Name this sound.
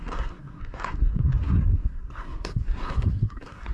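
footsteps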